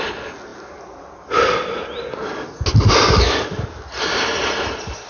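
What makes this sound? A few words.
breathing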